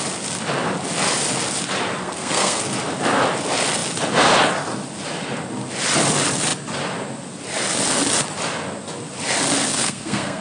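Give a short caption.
Hands scooping and crumbling gritty cement powder and small gravel.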